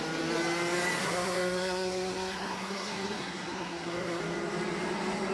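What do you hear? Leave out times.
Several Rotax Max Junior karts' single-cylinder two-stroke engines running together, their pitch rising and falling as the throttle opens and closes.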